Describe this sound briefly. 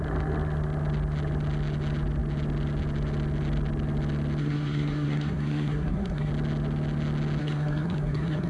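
Mitsubishi Lancer Evo X's turbocharged four-cylinder heard at the tail through a 3-inch Scorpion turbo-back exhaust with the catalyst removed, picked up by a microphone at the rear bumper.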